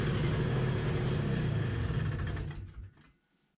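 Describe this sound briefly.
Yamaha Bravo snowmobile's single-cylinder two-stroke engine running at a steady idle.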